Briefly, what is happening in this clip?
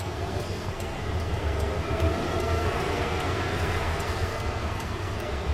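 Traffic noise heard from inside the cabin of an electric car waiting at a red light: a steady low rumble with passing vehicles.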